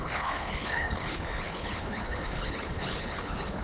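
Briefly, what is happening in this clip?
Small birds chirping in quick runs of short, high notes that come and go.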